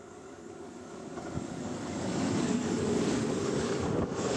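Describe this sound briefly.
Indian Railways express train, hauled by an electric locomotive, approaching and passing at speed.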